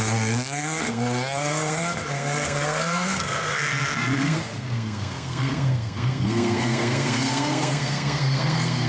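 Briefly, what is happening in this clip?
Rally cars' engines revving hard, one car after another: the engine note climbs and drops again and again through gear changes and lifts.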